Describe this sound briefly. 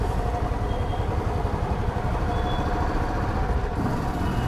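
Royal Enfield Standard 350's single-cylinder engine running under way through city traffic.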